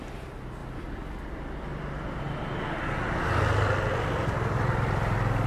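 A motor vehicle engine running on the road, growing louder about two and a half seconds in as it comes near.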